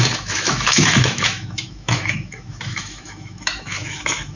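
Paper wrapper of a block of butter rustling and crinkling while a table knife clicks against it as the butter is unwrapped: a scatter of small clicks and rustles, busiest in the first two seconds, then a few sparse ticks.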